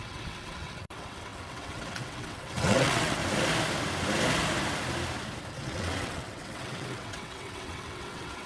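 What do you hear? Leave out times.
A motor vehicle engine running, with a faint steady whine underneath.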